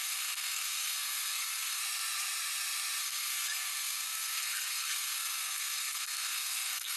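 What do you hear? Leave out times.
Light metallic clicks and taps of a wrench and metal car parts being handled.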